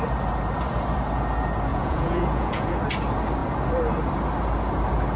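Steady cabin noise of an airliner in flight: an even rush with a deep low rumble underneath.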